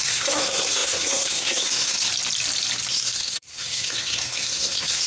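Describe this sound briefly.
Battered Bombay duck fillets sizzling and crackling steadily in hot oil in a frying pan.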